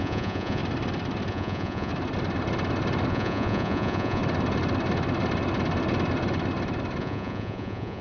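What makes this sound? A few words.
diesel locomotive engine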